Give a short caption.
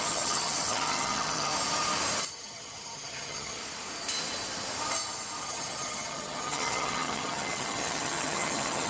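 Continuous machine noise from an RSA RASACUT tube sawing, deburring and cleaning line running, with steady tones over a dense clatter.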